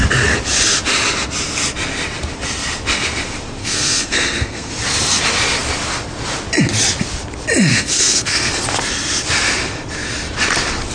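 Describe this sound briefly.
A person breathing audibly.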